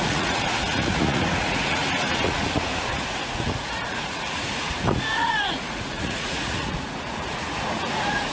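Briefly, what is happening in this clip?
Heavy storm surf breaking and rushing up the beach, with strong wind buffeting the microphone throughout.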